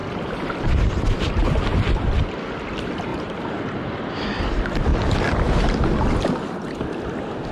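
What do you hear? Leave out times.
Steady rush of the Kenai River's current around a wading angler.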